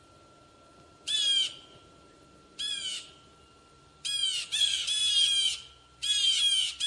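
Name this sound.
blue jay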